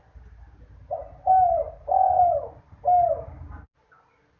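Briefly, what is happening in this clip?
Spotted dove (derkuku/tekukur) cooing: three phrases of about four coos each, a short note, two longer ones and a short one.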